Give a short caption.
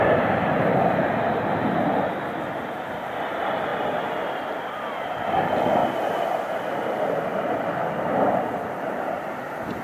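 Avro Vulcan XH558's four Rolls-Royce Olympus jet engines as the bomber flies past: a steady rush of jet noise.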